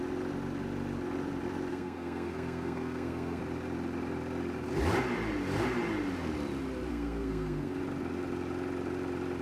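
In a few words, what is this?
snowmobile engine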